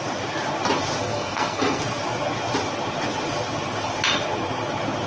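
Chicken pieces and onions frying in oil in a non-stick pan, stirred and turned with a wooden spoon during the browning (bhuna) stage. A steady sizzle runs under a few short knocks and scrapes of the spoon against the pan, the loudest about four seconds in.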